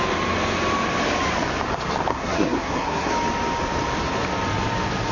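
Steady outdoor traffic noise: a low rumble with a faint, thin, steady whine running through most of it.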